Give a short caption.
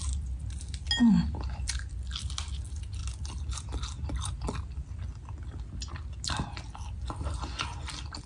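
Close-up chewing and crunching of fried chicken wings.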